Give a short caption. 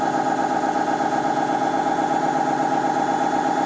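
Hotpoint First Edition FEW12 washing machine drum spinning with a loud, steady rumbling noise from its badly worn, failing drum bearings.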